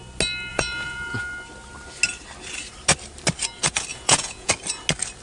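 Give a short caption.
Small steel hand trowel scraping and striking dry, gravelly soil and stones.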